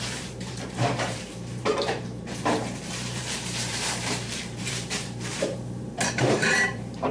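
Dishes and cutlery clinking and clattering in a few scattered knocks, the loudest about six and a half seconds in, over a steady low hum.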